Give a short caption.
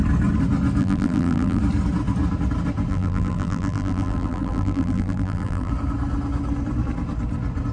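Steady low drone of a pickup truck driving, engine and road noise heard from inside the cab.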